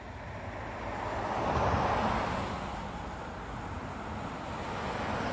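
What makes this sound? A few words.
car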